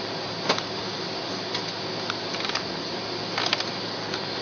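Steady jet airliner cabin noise while taxiing: an even rush with a low hum and a thin, steady high whine. A few short clicks and rattles are scattered through it.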